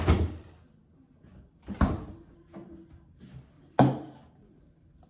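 Three knocks about two seconds apart. The first is a heavy, low thud of a refrigerator door shutting. The last is a steel bowl with a strainer set down on a counter.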